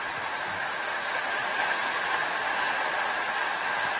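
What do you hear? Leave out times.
Ocean surf washing and foaming over shoreline rocks.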